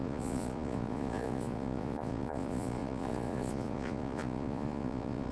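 Height gauge scriber scratching layout lines onto a dyed metal block, with the gauge base sliding on the bench and a few light metal clicks, over a steady low hum.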